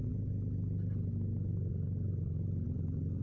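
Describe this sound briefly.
Yamaha MT-07's 689 cc parallel-twin engine running at fairly steady revs while the bike rides through traffic.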